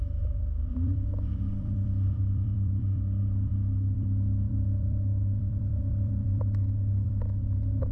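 Sea-Doo jet ski engine running at speed, a steady drone that climbs in pitch about a second in as the throttle opens, then holds.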